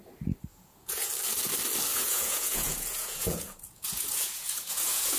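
Plastic bubble wrap crinkling as a wrapped statue piece is handled and unwrapped, in two stretches with a short break about three and a half seconds in.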